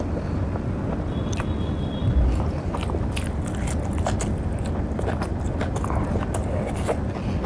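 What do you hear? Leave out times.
Close-up eating sounds: a person chewing food, with wet mouth clicks and smacks scattered through, over a steady low hum.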